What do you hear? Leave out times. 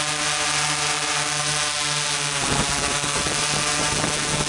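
Hobby multirotor drone's electric motors and propellers running with a steady buzz, heard from its on-board camera; the pitch shifts slightly as it hovers.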